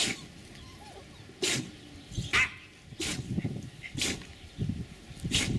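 Beagle puppy giving a string of short, sharp barks, roughly one a second.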